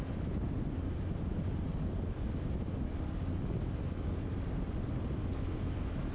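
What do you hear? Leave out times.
Motorboat under way: a steady engine drone with wind buffeting the microphone.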